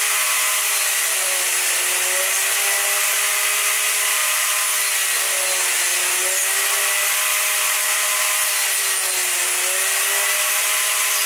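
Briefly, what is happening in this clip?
A few light clicks and taps of wood and clamp handling.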